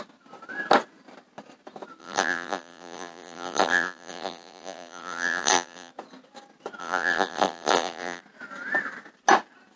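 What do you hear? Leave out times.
A metal spoon stirring flour and glue in a glass bowl, with sharp irregular clinks of the spoon against the glass.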